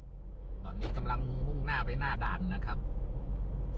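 Steady low rumble of a car driving on a paved road, heard from inside the cabin, fading in over the first second, with a person talking over it.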